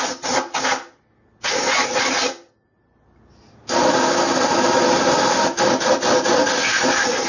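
Compressed-air blow gun blasting down into a cylinder bore of the engine block to clear it: three bursts of hiss, two short ones and then a long one of about four seconds.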